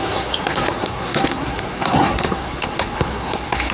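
Scattered light clicks and knocks, with one slightly louder knock about halfway through, over a steady background hiss.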